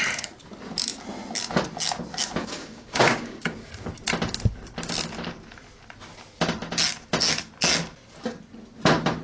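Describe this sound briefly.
Hand ratchet wrench clicking in quick runs among clanks of metal parts as bolts are worked loose on a lawn mower transaxle case during teardown.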